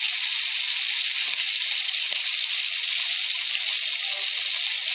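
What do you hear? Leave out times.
Pieces of pig's trotter frying in hot oil in a metal pan, a steady sizzle that holds evenly throughout.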